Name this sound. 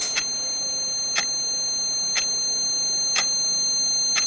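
clock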